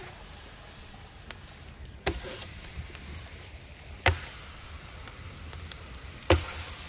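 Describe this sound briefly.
Pieces of raw lamb slapped by hand onto the hot clay wall of a tandoor.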